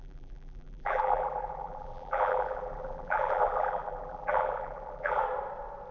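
Walker coonhound baying: six long drawn-out bawls about a second apart, the hound giving mouth on a raccoon's track.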